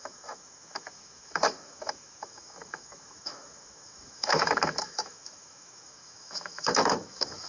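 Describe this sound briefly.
Hand tools working on a plastic RV roof vent lid: a long run of small irregular clicks and rattles as a nut driver turns screws into the lid and locking pliers grip its metal hinge bar.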